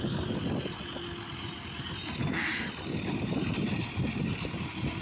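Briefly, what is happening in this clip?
Massey Ferguson tractor engine running steadily, with a few sharp knocks and rattles over it.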